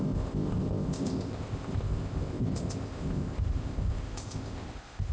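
Thunder rumbling continuously over steady rain, with a fresh, louder peal breaking in suddenly near the end.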